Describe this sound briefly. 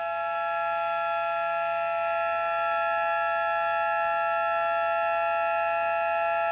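220 V AC industrial electric motor siren wailing continuously at a steady high pitch.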